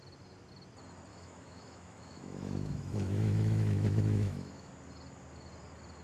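Ruby-throated hummingbird's wings humming as it hovers close at a nectar feeder: a low pitched hum that swells over about a second, holds loud for about a second and a half, then drops away. The sound cuts off suddenly near the end.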